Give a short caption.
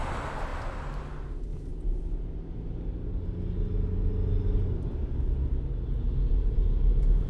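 Car engine accelerating.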